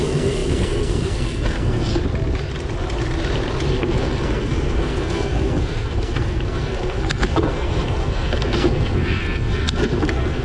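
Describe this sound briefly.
Strong wind buffeting the microphone as a steady low rumble, with scattered clicks and knocks of a cyclocross bike rattling over a dry, bumpy course.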